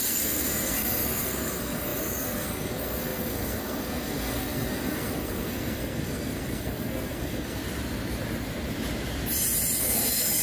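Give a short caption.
Double-stack intermodal well cars rolling past at track side on a curve: a steady rumble of steel wheels on rail, with high-pitched flange squeal coming and going as the wheels grind through the curve.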